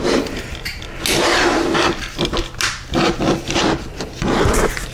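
Fishing rods being slid down into a polypropylene rod tube with a fabric top: rubbing and scraping of rod blanks, handles and foam against the tube walls, with two sharp clicks about a second and a half apart.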